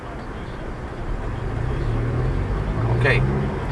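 Car engine heard from inside the cabin as the car moves off from a standstill, its sound growing louder from about a second in as it pulls away.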